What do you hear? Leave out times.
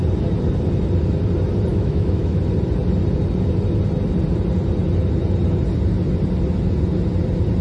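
Steady, loud roar of a jet airliner in flight, heard inside the cabin from a seat over the wing: engine and airflow noise, deep and unchanging, with a faint thin whine above it.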